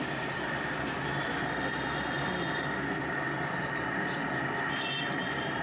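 Steady din of a busy street, with a brief high-pitched squeal about four and a half seconds in.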